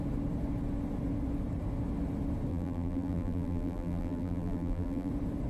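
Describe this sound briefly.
Inside a tractor-trailer cab cruising at highway speed: a steady engine drone and road rumble.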